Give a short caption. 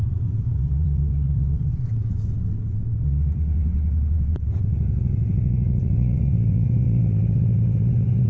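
LS-swapped 5.3-litre V8 pickup engine with a muffled exhaust, heard from inside the cab while driving.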